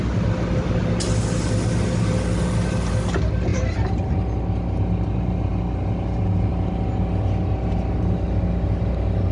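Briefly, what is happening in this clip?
MTR M-Train electric multiple unit pulling away and accelerating, heard from inside the car over a steady rumble.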